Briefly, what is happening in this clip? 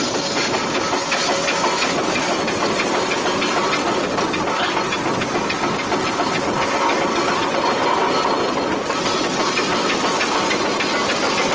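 Ruston & Hornsby steam traction engine running, a steady mechanical clatter mixed with the hiss of steam.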